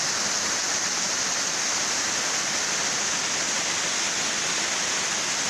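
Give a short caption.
Small waterfall pouring over rock, heard close up: a loud, steady rush of falling water.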